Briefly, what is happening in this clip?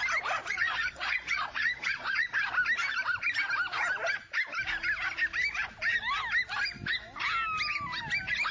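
A pack of dogs barking fast and without pause, the barks of several dogs overlapping.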